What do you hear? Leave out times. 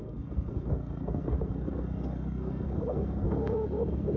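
Motorcycle engine running steadily while riding, heard from on the bike, with wind buffeting the microphone.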